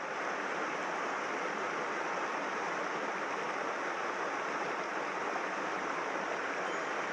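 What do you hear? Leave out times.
Mountain stream rushing over rocks through shallow rapids: a steady, loud rush of water.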